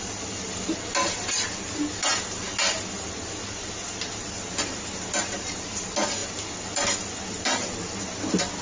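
Metal spoon clinking against a steel plate and an iron kadhai as grated coconut is spooned into browned onions: about ten sharp, separate clicks over a steady faint hiss.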